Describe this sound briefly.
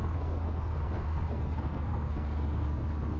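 Westfield sports car's exhaust on the move, heavily buffeted by wind noise on the microphone.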